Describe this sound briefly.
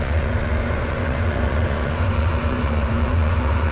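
Tokara-class coast guard patrol vessel's diesel engines running: a steady low drone with a constant hum above it.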